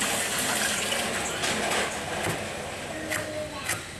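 A kitchen knife chopping on a plastic cutting board, a few sharp knocks, over a steady wash of water running in a steel kitchen sink.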